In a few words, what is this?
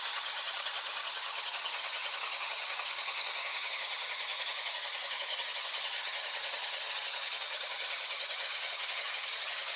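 tractor engine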